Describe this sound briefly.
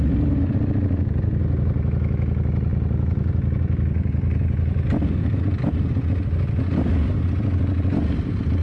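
Ducati Panigale V4 engine through an Akrapovic exhaust: it winds down from speed and settles into a steady low rumble.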